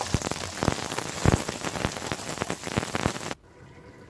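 Blanched almonds sizzling and crackling in hot oil in a frying pan, with sharp clicks as they are stirred with a wooden spatula. The sound cuts off abruptly about three and a half seconds in.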